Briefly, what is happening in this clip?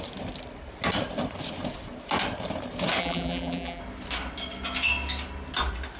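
An African grey parrot, wet from a bath, thrashes and flaps in its metal cage, knocking against the bars and the plastic bowls. The result is irregular, clattering knocks and rattles.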